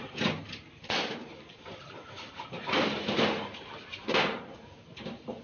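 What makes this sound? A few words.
metal knocking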